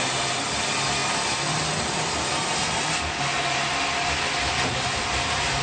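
Sawmill saw cutting a large meranti log as it is fed through on the carriage: steady machine noise with a constant whine over a low hum.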